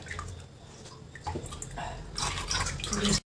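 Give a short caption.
Thick colostrum milk trickling and dripping through a tea strainer into a metal pot.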